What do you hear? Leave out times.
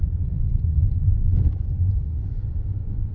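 Inside the cab of a GMC Duramax diesel pickup at low road speed: a steady low rumble of engine and tyres on a wet road, with a few faint clicks.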